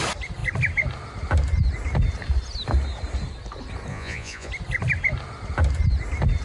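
A rushing mountain stream for the first half-second, cut off sharply, then small birds chirping in short repeated phrases over irregular low thumps of wind buffeting the microphone.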